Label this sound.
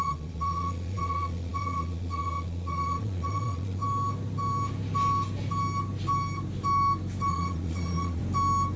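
truck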